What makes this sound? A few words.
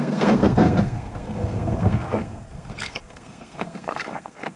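kayak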